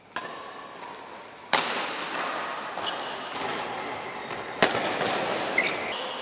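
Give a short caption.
Badminton rackets striking a shuttlecock in a rally.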